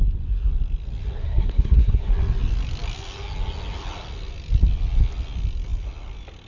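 Wind buffeting the microphone, with dirt-jump bikes rolling over the paved pump track. Tyre noise swells and fades as a rider carves the berm close by, a little past halfway, and a few sharp clicks come near the end.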